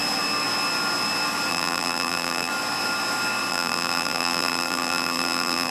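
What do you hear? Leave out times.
Rüsch RDU320/600 beam drilling and sawing line running: a steady, loud mechanical whine carrying several high, unchanging tones.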